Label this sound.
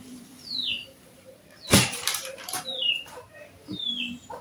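bird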